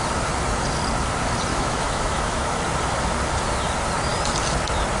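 Steady low rumble of a distant freight train, an electric locomotive hauling tank wagons, with a few short bird chirps about four seconds in.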